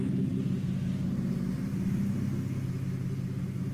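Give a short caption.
2009 Ford FG Falcon XR6's naturally aspirated 4.0-litre inline-six idling steadily through Pacemaker extractors, a high-flow cat and a 3-inch Manta Y-split cat-back exhaust.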